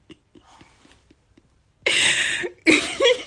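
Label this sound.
human voice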